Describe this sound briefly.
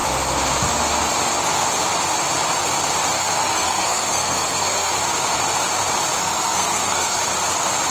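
Steady hissing background noise inside a closed-house chicken barn.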